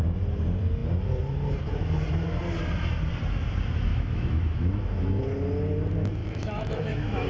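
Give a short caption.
Slalom cars' engines accelerating hard and lifting off in turn through a coned course.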